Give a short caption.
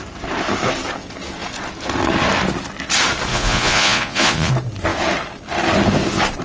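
A soap-soaked sponge squeezed again and again in plastic-gloved hands over sudsy water: wet squelching with crackling foam. The squeezes come in runs.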